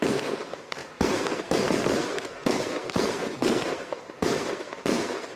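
100-shot fireworks cake firing shot after shot: sharp bangs about twice a second as tailed shells launch and break into peonies, each bang fading quickly.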